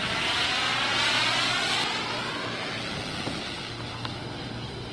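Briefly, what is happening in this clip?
Giant-scale electric RC biplane flying past, its electric motor and propeller whining.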